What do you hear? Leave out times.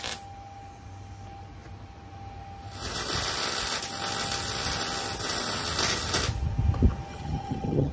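Wire-feed (MIG) welder arc crackling steadily as a bead is laid on steel tubing.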